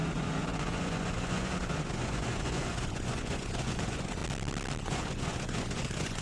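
Engine and road noise inside the cabin of a Renntech-tuned Mercedes SLR McLaren with its supercharged V8, cruising at highway speed. A steady engine tone fades about one and a half seconds in, leaving the road and wind noise.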